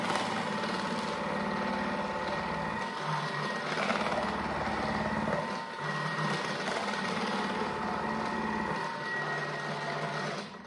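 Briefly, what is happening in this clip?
Thermomix TM6 motor driving the Cutter attachment, thinly slicing a red onion fed down the feed tube.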